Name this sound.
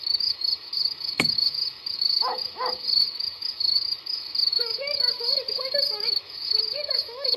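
cricket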